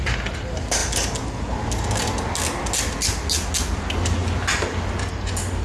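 A quick run of small sharp clicks and scrapes from hand tools and wire ends at a plastic light-fitting base as the earth conductors are worked into its terminals, busiest in the middle. A low steady hum runs underneath.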